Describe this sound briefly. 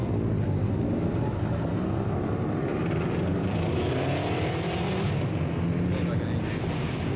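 Subaru Impreza flat-four boxer engines passing one after another at low speed, revving up and down through their exhausts.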